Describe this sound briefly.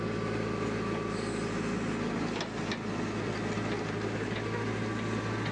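Caterpillar E70B hydraulic excavator's diesel engine running steadily.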